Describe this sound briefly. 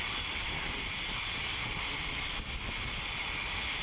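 Wind rushing steadily over the microphone of a camera carried by an inline skater going fast downhill, mixed with the rolling of skate wheels on asphalt and a steady high whine.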